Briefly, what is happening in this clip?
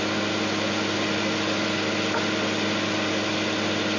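Truck-mounted crane's engine running at a steady speed, an even mechanical hum. A few faint short chirps sound over it.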